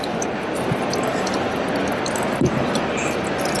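Water sloshing and dripping around an upturned plastic kayak as a person kneels on its hull, with a soft knock about a second in and a sharper knock a little past halfway. Under it runs the steady hum of a large exhibition hall.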